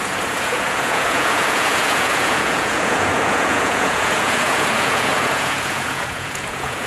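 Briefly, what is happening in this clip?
Sea waves washing onto the shore.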